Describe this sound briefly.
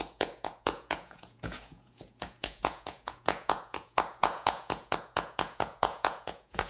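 Hands rolling pretzel dough into a long rope on a bamboo cutting board.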